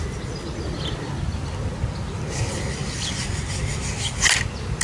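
Thin cleaning rod working inside the barrel of a Webley Hawk break-barrel air rifle, with faint rubbing and scraping. It ends in one sharp click about four and a half seconds in, then a lighter click.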